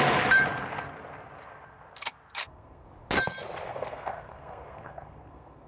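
A shot from a .308 Savage Impulse Elite Precision rifle, echoing and dying away over about a second. It is followed by two quick metallic clicks and then, about three seconds in, a second sharp metallic clang with a shorter echo.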